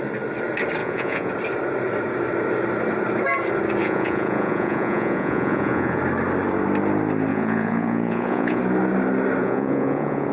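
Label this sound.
motorbike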